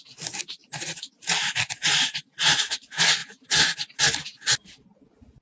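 A log of cookie dough rolled back and forth in granulated sugar: gritty swishes about two a second, stopping about four and a half seconds in.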